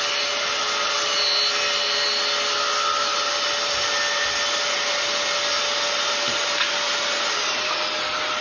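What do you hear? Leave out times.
Shop vacuum running steadily through a hose connected to a SKIL circular saw's dust port.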